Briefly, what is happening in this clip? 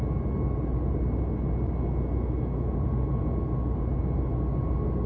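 Steady cabin noise of a Boeing 737-800 in flight: its CFM56 jet engines and the airflow make a constant rushing drone with a steady high whine.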